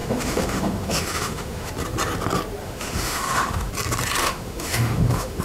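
Silicone spatula scraping powdered sugar out of a small glass bowl: a series of faint, irregular scrapes and rubs.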